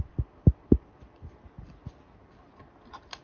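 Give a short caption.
Unboxing handling sounds from the toy's pieces and packaging.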